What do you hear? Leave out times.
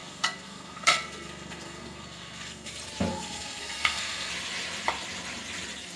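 A plastic serving spoon tapping and scraping on plates and a plastic mixing bowl as chopped vegetables and spices are tipped into a bowl of puffed rice, with a rustle as they land.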